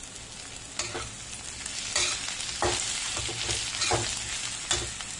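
Metal spatula stirring and scraping a masala of onions, tomatoes and spice powders in a metal kadai, knocking against the pan several times over a steady sizzle of frying on low heat.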